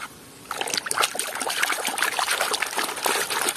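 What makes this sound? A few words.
water splashing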